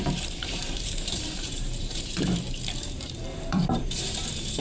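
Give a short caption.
Wooden spoon stirring a watery leaf mixture in a stainless steel pot, the liquid swirling, with scattered knocks of the spoon against the pot.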